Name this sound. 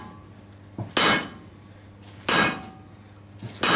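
hammer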